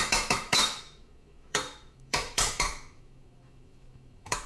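A metal measuring spoon knocked against the rim of a stainless steel stand-mixer bowl to shake off sticky peanut butter: a quick run of sharp metallic taps at the start, three more a couple of seconds later, and two near the end.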